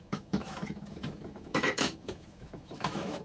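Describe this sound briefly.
Household items being handled on a granite kitchen counter: scattered light knocks, clinks and rustles as things are picked up, set down and dropped into a plastic trash bag.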